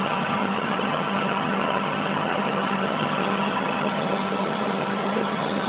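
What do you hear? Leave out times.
Steady motor hum with a faint hiss from a running aquarium pump, unchanging throughout.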